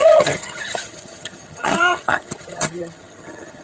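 A climber's loud wordless yells during a fall on a winter climbing route. The first is a loud rising yell right at the start, and a second, shorter call comes about two seconds later, with a few faint knocks in between.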